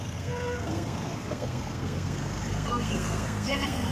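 Low, steady rumble of a motor vehicle engine, growing stronger in the second half, over faint scattered voices of an outdoor crowd.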